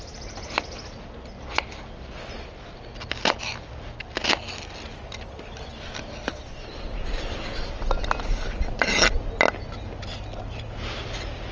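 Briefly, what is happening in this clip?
Wood being chopped.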